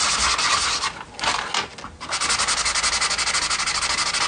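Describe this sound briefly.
Sandpaper rubbed by hand in rapid back-and-forth strokes over a 3D-printed plastic part, wearing down a bubbled-up layer to bring it flush with the surface.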